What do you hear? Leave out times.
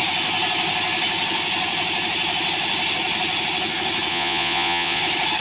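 Vertical band sawmill running steadily while small green logs are fed through the blade. A high hiss of the cut swells and drops with each pass over the running drive.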